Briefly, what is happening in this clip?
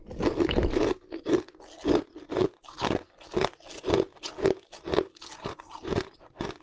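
A person biting and chewing hard blocks of ice.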